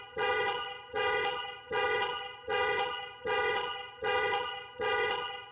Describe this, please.
Sound effects > Vehicles
VEHAlrm-CU Car Alarm, Horn Honks, Looped Nicholas Judy TDC
A car alarm horn honking. Looped.